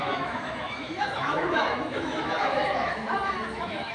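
Indistinct chatter of several people talking at once, no single voice standing out.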